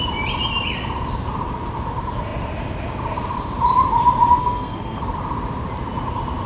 Hualong Ln., Yuchi Township 魚池鄉 - Bird and Frog sounds
Bird sounds, Frog sounds
Zoom H2n MS+XY
Nantou County, Yuchi Township, 華龍巷43號, 4 May